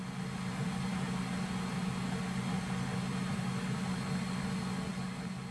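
Bosch stand mixer's motor running steadily, its beaters turning under the closed lid to mix a batter of freshly ground whole wheat flour, water, yeast and honey, with a steady hum.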